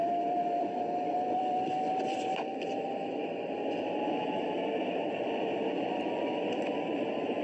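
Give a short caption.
Top-loading washing machine in its spin cycle, the drum speeding up: a whining tone climbs slowly in pitch over a steady rushing hum.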